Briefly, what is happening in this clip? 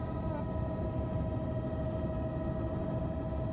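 Helicopter in flight heard from inside the cabin: a steady low rumble from rotor and engine, with several steady whining tones over it that hold the same pitch throughout.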